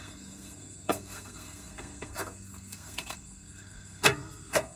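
A handful of short, light clicks and knocks over a quiet background, the two loudest near the end.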